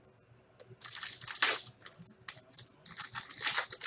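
Foil wrapper of a 2017-18 Upper Deck Series 1 hockey card pack crinkling and tearing as it is pulled open by hand. The rustling comes in two bursts, starting about a second in and again near the end.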